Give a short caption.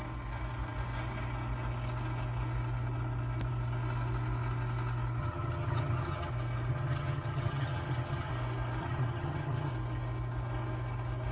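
Electric winch motor of a ceiling-mounted, fold-up basketball backstop running steadily as it folds the backstop up toward the ceiling: a constant low mechanical hum.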